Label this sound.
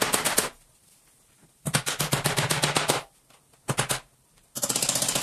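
power tool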